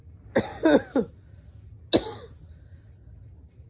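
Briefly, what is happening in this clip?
A person coughing hard in repeated bouts from laryngitis.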